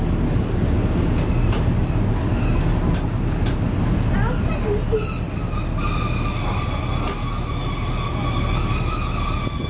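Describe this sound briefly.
Passenger train carriage rumbling along the track as it slows into a station.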